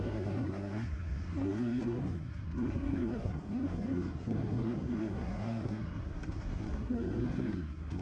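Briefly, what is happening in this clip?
Dirt bike engine heard from the bike itself during a harescramble race, its pitch repeatedly rising and falling as the rider works the throttle. Knocks and rattles from the rough trail run through it, with wind noise on the microphone.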